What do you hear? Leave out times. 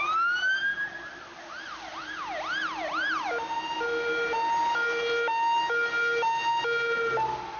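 Fire engine sirens on an emergency run.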